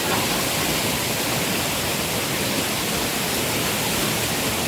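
Steady rush of whitewater from a small waterfall pouring over boulders into a river pool, loud and unbroken.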